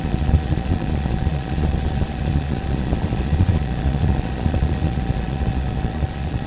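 Helicopter rotor and engine noise, a steady low rumble with a constant whine running through it.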